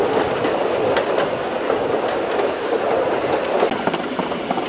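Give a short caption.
Narrow-gauge steam-hauled passenger train running, heard from a carriage window: a steady rolling noise of the carriages' wheels on the rails, with scattered clicks.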